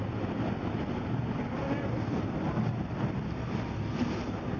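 Steady rush of water flowing down water slides, with wind buffeting the microphone. Near the end comes a splash as a rider hits the run-out lane.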